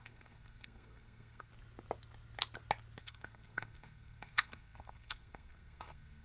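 Close-miked mouth clicks and smacks of someone eating spoonfuls of yogurt, scattered and irregular, the sharpest about two and four seconds in, over a low steady hum.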